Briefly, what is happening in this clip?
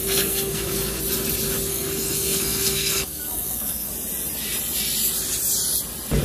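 Steady hiss of compressed air sprayed from a hand-held wand over aluminium ceiling fan canopies on a conveyor, with a steady hum underneath.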